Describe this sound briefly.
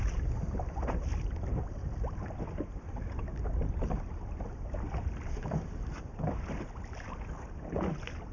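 Wind buffeting the microphone, with water slapping irregularly against the hull of a small inflatable boat in short splashes and knocks.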